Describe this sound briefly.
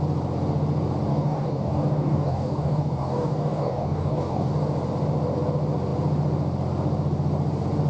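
The Class 769 bi-mode unit's underfloor MAN D2876 diesel engine running steadily beneath the coach as the train travels, heard from inside the carriage. It is a deep, loud drone with a slow, regular throb, mixed with the train's rolling noise.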